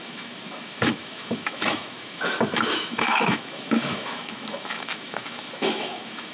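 White slime being stretched and folded by hand, giving scattered soft sticky clicks and crackles, busiest about two and a half to three and a half seconds in.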